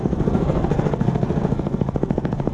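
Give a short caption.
Helicopter in flight, heard from a camera mounted on a pole outside the open cabin: a loud, steady drone of rotor and engine with a constant low hum.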